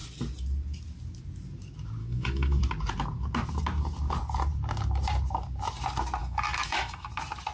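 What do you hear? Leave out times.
Hard plastic model-kit parts being handled and fitted together in the hands: a run of small clicks, scrapes and rubbing.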